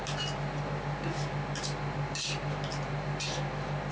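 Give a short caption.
Metal ice cream roll spatulas clicking and scraping on the steel cold plate, in irregular sharp strokes.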